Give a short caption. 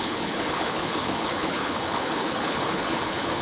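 Machine-shop noise from CNC machining of steel, in several separate cuts.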